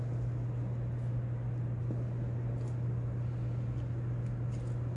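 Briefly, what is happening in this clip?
Steady low hum under a rumbling room ambience inside a large cathedral, with a few faint clicks.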